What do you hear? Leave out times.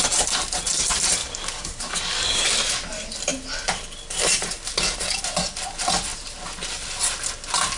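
Fillet knife working along a white perch on a cutting mat: irregular scraping and rasping as the blade slices through scales, skin and bone, with sharp ticks of the knife against the board.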